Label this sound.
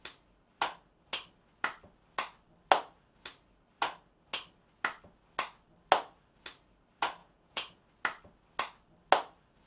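hand clapping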